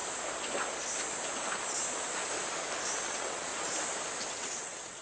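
A steady, high-pitched chorus of insects shrilling in the heat, swelling and easing about once a second, and fading out near the end.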